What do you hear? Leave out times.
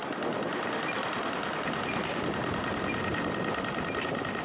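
City street traffic with Siemens Combino trams running on street track, a motor scooter passing, and voices of people nearby.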